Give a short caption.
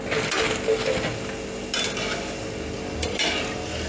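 Steel slotted spoon clinking several times against a steel kadhai as deep-fried kofte are scooped out of the hot oil, over a faint sizzle of frying.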